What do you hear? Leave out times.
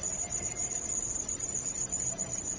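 A cricket chirping.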